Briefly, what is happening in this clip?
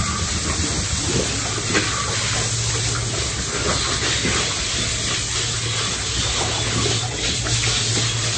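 Water running and splashing onto a wet concrete pig-pen floor, with a steady low hum underneath.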